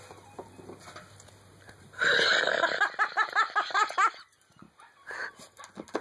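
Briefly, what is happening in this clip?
Recorded coyote pup distress cries played from a phone app's speaker.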